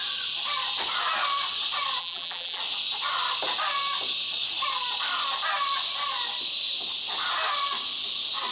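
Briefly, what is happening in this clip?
A steady high-pitched insect chorus runs throughout.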